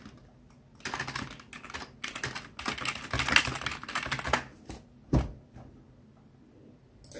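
Rapid typing on a computer keyboard, a dense run of key clicks lasting about three and a half seconds, followed by one louder knock and, near the end, a lone click.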